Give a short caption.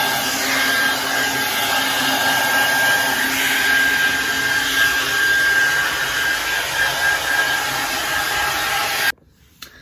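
Hand-held hair dryer blowing steadily, a rushing airflow with a thin, high, steady motor whine.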